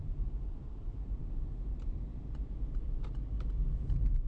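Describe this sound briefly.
Low, steady rumble of engine and road heard inside the cabin of a 2021 Peugeot 208 with a 1.6 engine and automatic gearbox, driving and picking up speed; the cabin is quiet and well insulated.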